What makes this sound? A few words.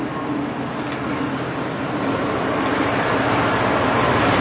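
train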